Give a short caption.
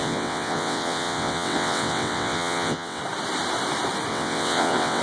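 Storm of wind and heavy rain, with winds of about 50 mph.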